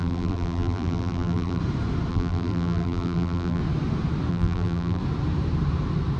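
Steady rumble with a rush of noise, heard from inside a car's cabin as it rolls out of the exit of a tunnel car wash.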